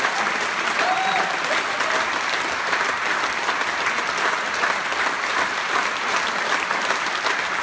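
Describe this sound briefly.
Concert-hall audience applauding steadily and densely.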